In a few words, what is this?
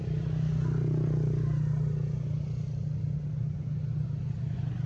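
vehicle engine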